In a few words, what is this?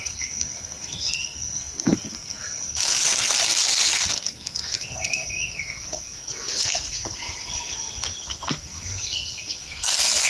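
plastic bag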